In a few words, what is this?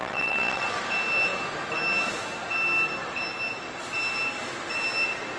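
forklift beeper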